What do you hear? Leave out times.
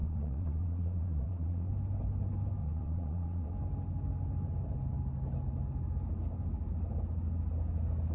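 Train running at speed, heard from inside the passenger car: a steady rumble of wheels on track under a low engine drone that steps down in pitch a couple of times.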